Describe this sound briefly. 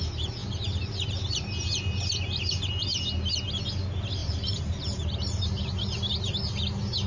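A brood of newly hatched chicks peeping without pause, many overlapping high, thin cheeps, over a steady low hum.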